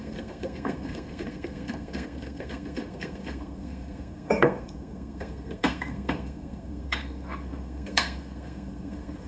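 Kitchen clatter of plastic feeding bottles, lids and dishes being handled and set down on a countertop and at the sink, with scattered small clicks. The loudest clack comes a little past four and a half seconds, with a few sharper knocks over the next four seconds.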